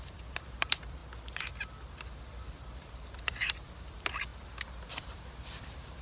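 Short, irregular clicks and scrapes of a fork working food on a metal camp pan, over a low steady rumble.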